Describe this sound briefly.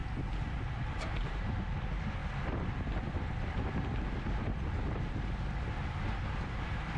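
Wind rushing over the microphone of a bike-mounted camera on a road bike moving at about 30 mph: a steady, loud rumble.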